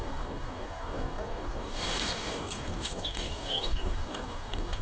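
Outdoor ambience: a steady low rumble with a few short bird chirps. From about halfway there is a rush of hiss with light clicks and rustles.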